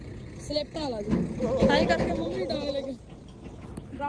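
People talking while a heavy road vehicle drives past, its low engine and road noise under the voices, loudest a little over a second in.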